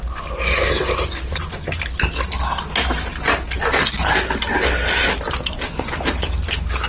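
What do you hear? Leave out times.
Close-up eating sounds of spicy yukgaejang soup and side dishes: chewing, with frequent short clicks and clinks of utensils against the bowls.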